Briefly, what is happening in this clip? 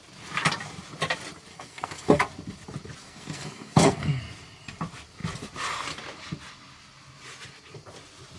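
Backpack being packed and shouldered.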